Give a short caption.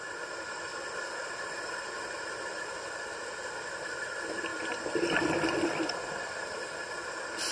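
Underwater recording of a scuba diver's breathing over a steady hiss.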